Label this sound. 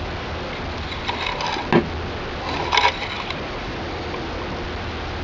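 box lid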